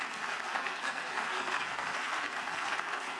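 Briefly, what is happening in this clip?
Many people in a parliament chamber applauding, a steady clapping of many hands.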